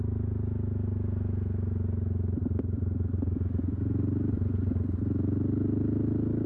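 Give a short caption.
Yamaha XMAX 300 scooter's single-cylinder engine through a GP Racing aftermarket exhaust, heard from the rider's seat while riding. The exhaust note rises and falls with the throttle.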